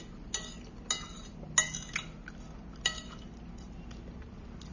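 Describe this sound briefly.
Metal spoon clinking and scraping against a ceramic plate as the last of the food is scooped up.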